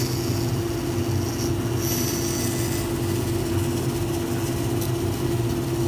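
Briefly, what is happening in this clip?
Bandsaw running with a steady hum while its blade cuts a circle out of plywood turned on a centre pivot pin.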